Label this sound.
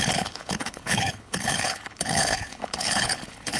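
clinking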